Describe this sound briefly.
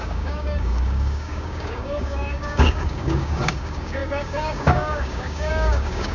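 A 2021 Ford Bronco's engine running at low speed as it crawls over rock, a steady low rumble with a few brief knocks.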